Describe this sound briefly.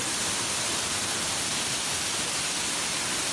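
Dry Falls, a tall waterfall on the Cullasaja River, heard up close from behind the falling water: a loud, steady, unbroken rush of water crashing down.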